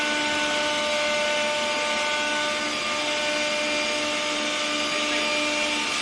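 Multi-head wood CNC router running its spindles and cutting grooves into MDF panels: several steady high whines over a constant hiss. A few of the whine tones drop out near the end and the sound eases slightly.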